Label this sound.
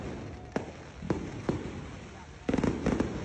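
fireworks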